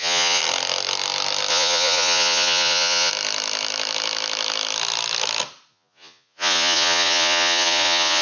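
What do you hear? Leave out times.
Metabo HPT 36V MultiVolt triple hammer impact driver, powered through its corded AC/DC adapter, whines briefly as it spins up.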